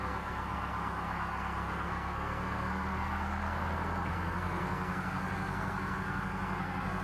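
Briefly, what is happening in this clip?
A 1964 GM PD4106 bus's rear-mounted diesel engine idling steadily, run just after a refill to circulate fresh transmission fluid and coolant.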